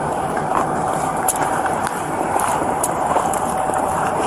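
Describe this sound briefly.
Steady outdoor background noise heard through a police body-worn camera.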